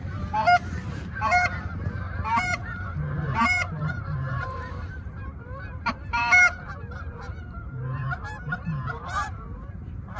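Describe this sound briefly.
Goose honking and clucking.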